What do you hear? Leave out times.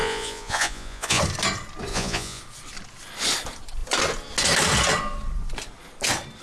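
Scrap metal being loaded and shifted about in a pickup truck bed: a run of clangs, knocks and scrapes of metal pieces against each other and the bed, some ringing briefly.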